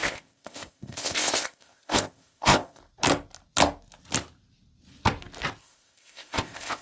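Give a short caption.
Fluffy pink slime being squeezed and kneaded by hand.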